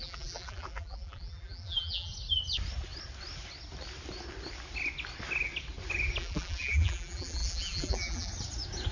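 Small birds chirping and singing in repeated short notes, with footsteps on a brick path and a few low thumps, the loudest about six and a half seconds in.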